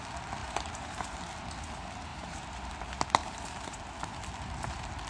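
Footsteps walking on wet paving stones over a steady low rumble of street noise, with a sharp click about three seconds in.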